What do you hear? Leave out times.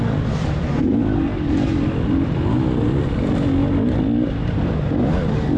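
Dirt bike engine revving hard under load, its pitch rising and falling over and over as the throttle is opened and closed.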